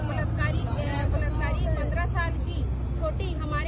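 People talking over one another close to the microphone, with a steady low rumble underneath.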